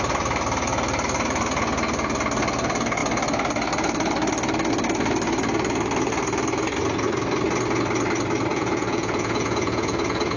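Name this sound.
tractor engine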